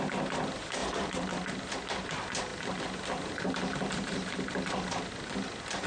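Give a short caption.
Sponge loaded with acrylic paint dabbed repeatedly against paper on a drawing board.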